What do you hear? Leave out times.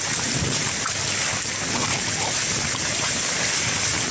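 Small waves washing and foaming over a sandy shore, with wind rushing on the microphone.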